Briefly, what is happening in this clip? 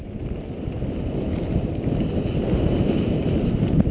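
Wind rushing over a helmet-mounted camera's microphone and tyres rolling on a dirt trail during a fast downhill mountain-bike descent, the rush swelling and easing with speed.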